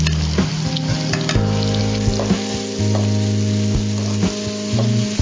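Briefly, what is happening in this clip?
Chopped onions, garlic, green chillies and curry leaves sizzling as they fry in hot oil in a pan, stirred with a spatula that clicks and scrapes against the pan again and again.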